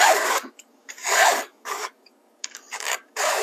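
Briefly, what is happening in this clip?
Stihl 2-in-1 chain sharpener's files rasping across the cutters of a chainsaw chain.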